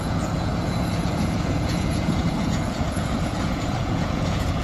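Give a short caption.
M62 diesel locomotive's two-stroke V12 diesel running as it hauls a maintenance train past, with the steady rumble of the wagons' wheels on the rails.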